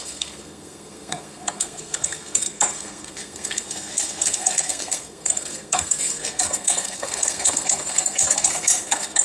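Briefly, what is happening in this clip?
Wire whisk beating a sauce in a glass measuring bowl: rapid clicking and scraping of the wires against the glass.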